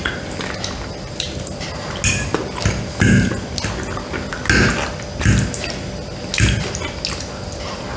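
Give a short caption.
Close-up eating sounds.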